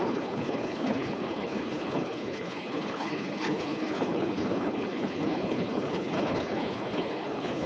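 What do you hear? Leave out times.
Passenger express train coach running along a station platform: a steady rumble of wheels on the rails with clickety-clack from the rail joints.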